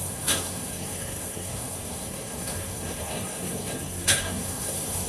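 Hokkien mee noodles sizzling steadily in a wok over a gas flame as a metal ladle stirs them. There are two sharp clanks of the ladle against the wok, about half a second in and about four seconds in.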